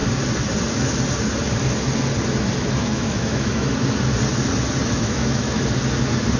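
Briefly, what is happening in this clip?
Hot oil sizzling steadily around breadcrumb-coated chicken skewers deep-frying in a pan, with a low steady hum underneath.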